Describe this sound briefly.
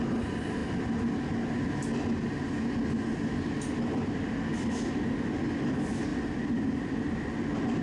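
Sendai Subway Tozai Line 2000 series linear-motor train running steadily through a tunnel, heard from inside the front car: a constant rumble of wheels on rail with a faint steady whine and occasional light clicks.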